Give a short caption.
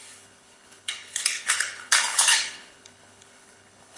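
Hard plastic slime containers being handled.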